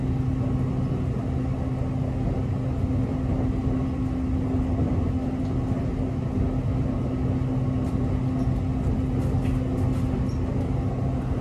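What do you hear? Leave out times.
Aoi Mori Railway electric train running between stations, heard from inside the passenger car.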